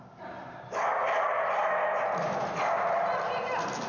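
Dogs barking and vocalising in a large, echoing indoor hall, loud and nearly continuous from about a second in, with people's voices mixed in.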